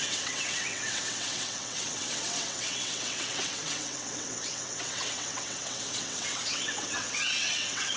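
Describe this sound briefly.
Steady high-pitched chorus of crickets, with scattered short bird chirps.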